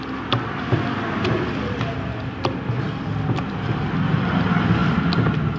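Hand kneading soft rice-flour dough in a steel bowl: a continuous rubbing, squishing noise with scattered light clicks against the metal.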